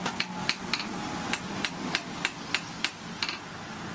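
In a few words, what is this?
hammer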